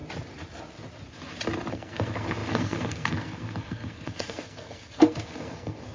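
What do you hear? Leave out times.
Soft sponges squeezed and rubbed by hand in a sink of mouthwash suds: faint wet squishing with a fine crackle of popping foam.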